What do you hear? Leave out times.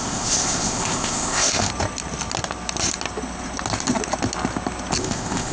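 Scattered metallic clicks, clinks and rattles from handling a vintage Toastmaster 7009 toaster oven and its wire rack.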